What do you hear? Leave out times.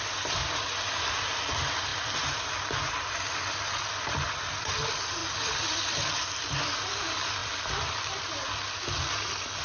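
Squid, shrimp and vegetables stir-frying in a hot wok: steady sizzling, with a wooden spatula stirring and now and then knocking sharply against the pan.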